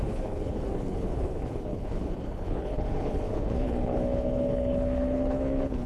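Bajaj Pulsar RS200's single-cylinder engine running under way over a steady rush of wind noise. From about two and a half seconds in its pitch climbs as it accelerates, then drops sharply about five and a half seconds in at a gear change and carries on.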